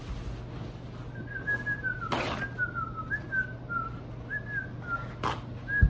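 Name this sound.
whistling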